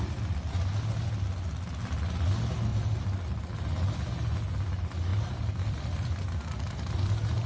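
Drag-racing cars' engines idling at the starting line, a loud low rumble that wavers unevenly in level.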